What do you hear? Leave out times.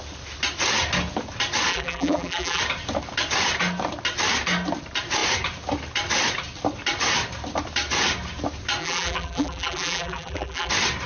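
Hand-cranked chaff cutter (kutti machine) chopping green fodder.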